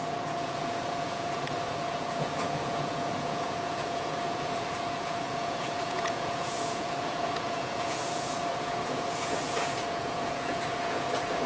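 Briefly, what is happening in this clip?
TTC T-1 subway car running along the track, heard from inside the front of the train: a steady rolling noise under a constant whine held at one pitch. A few sharp clicks from the wheels and track come through now and then.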